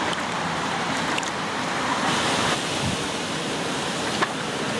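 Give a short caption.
Steady rushing of wind over the microphone at the riverbank.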